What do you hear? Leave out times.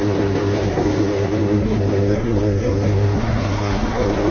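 Dump truck's multi-trumpet air horn, the ship-style "kapal darat" horn, blowing one long, steady blast of several tones sounding together.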